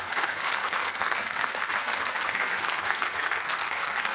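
A crowd applauding, many hands clapping in a steady, dense patter.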